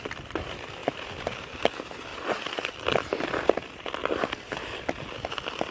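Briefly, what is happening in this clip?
Steps crunching and scraping on snow-dusted outdoor rink ice.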